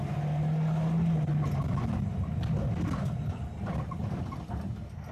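Lada 2102 estate's four-cylinder engine pulling the car away under throttle. Its note holds a steady pitch for about two seconds, then breaks into an uneven rumble. The engine has its pistons installed backwards and is deteriorating after some 500 km, rev-hunting and losing power.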